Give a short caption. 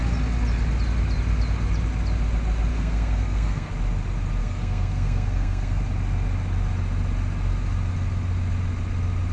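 Diesel engines of a John Deere 7280R and a Valtra tractor running hard as the Valtra pulls the mired John Deere and its plough out of wet ground.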